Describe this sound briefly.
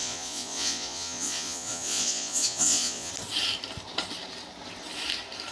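Chopped colocasia leaves being tossed by hand with gram flour in a bowl: soft rustling and crinkling of the leaves.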